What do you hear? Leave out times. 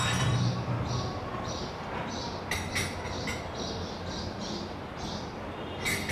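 Kitchen utensils clinking against bowls and a pan.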